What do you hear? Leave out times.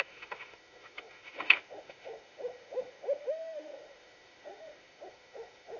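Barred owls hooting in a duet.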